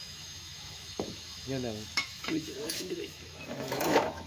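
Metal tools and motorcycle parts being handled: scattered clinks and scrapes, then a sharp, loud clank near the end.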